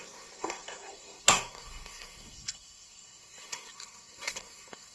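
A white plastic fold-down cup holder mounted on the camper wall is pushed shut by hand. It closes with one sharp snap about one and a half seconds in, with lighter plastic clicks and taps before and after.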